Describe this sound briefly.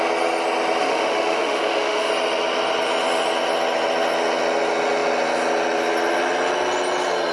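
Radio-controlled scale trucks driving.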